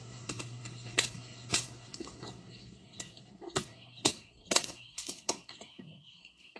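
A machete chopping and splitting dry bamboo: about a dozen sharp cracking strikes at an uneven pace of one to two a second.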